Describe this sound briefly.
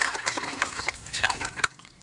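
Hand scrub brush scrubbing sprayed truck floor carpet in quick back-and-forth strokes, with a few short pauses between runs.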